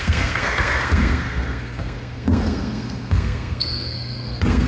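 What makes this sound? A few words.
basketball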